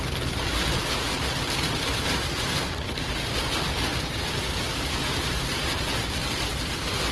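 Heavy rain pouring steadily in a storm, dropping off sharply near the end.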